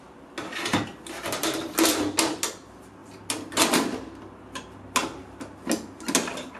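Steel top cover of a Dell PowerEdge R720 rack server being put back on the chassis: a run of metal scrapes, clunks and clicks as it is set down and slid into place, with a sharp click about three and a half seconds in and another near the end.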